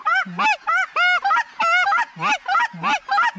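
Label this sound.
goose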